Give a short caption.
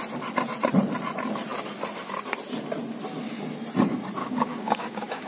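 A dog panting, with scattered light clicks and knocks as the dogs shift about on the plastic slatted floor of a wire cage.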